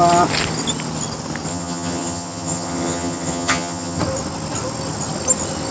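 Insects chirping: a steady high-pitched trill with regular pulses. A few sharp clicks cut in, the sharpest about three and a half seconds in.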